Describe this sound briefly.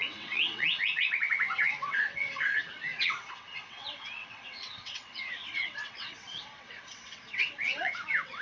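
Caged white-rumped shama singing in varied phrases.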